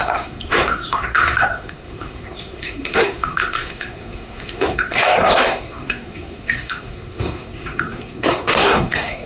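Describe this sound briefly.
A spoon pressing and scraping wet blended pineapple and ginger pulp in a plastic bowl to squeeze the juice out: faint wet squelches and short scrapes at irregular intervals.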